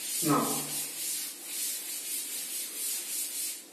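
Chalkboard duster rubbing over a chalkboard in quick, regular back-and-forth strokes as it wipes chalk writing away.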